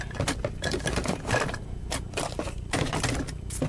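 Small items and plastic packaging clattering and rustling as a hand rummages in a plastic storage drawer: an irregular run of clicks and knocks.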